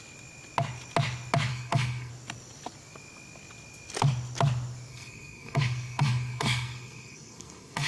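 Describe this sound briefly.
A hatchet chopping and splitting small pieces of oak.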